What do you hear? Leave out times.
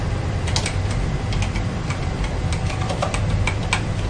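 Irregular clicks of a computer keyboard and mouse being operated, scattered through the whole span, over a steady low hum.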